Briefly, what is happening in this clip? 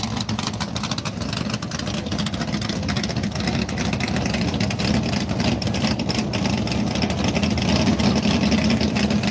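Drag-race Chevrolet Nova's engine running steadily with a rapid pulsing rumble at the starting line.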